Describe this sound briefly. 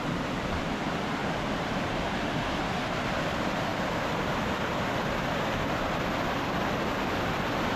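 A river's steady rush of flowing water, slowly growing a little louder.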